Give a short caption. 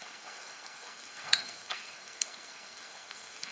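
Cubed pumpkin sizzling as it fries in a pan over a wood fire.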